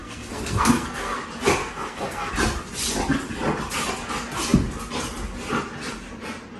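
Dogs play-wrestling: panting and short whines, with paws and claws scuffling and knocking irregularly on a hard floor.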